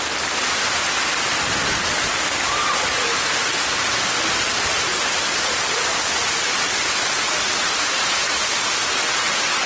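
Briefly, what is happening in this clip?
Rain falling steadily but faintly.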